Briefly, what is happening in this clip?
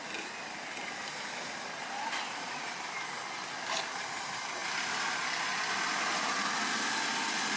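Road traffic driving past.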